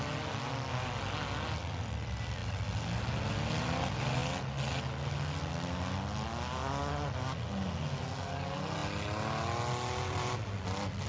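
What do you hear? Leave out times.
Several compact demolition derby cars' engines revving hard, their pitch repeatedly rising and falling as the cars accelerate, back up and ram one another, with a few sudden bangs of the cars colliding.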